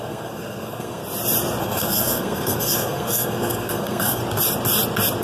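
Hands rubbing a paper pattern flat onto blue painter's tape on a wood blank: faint, papery swishes of the palms and fingers, starting about a second in, with a small click near the end.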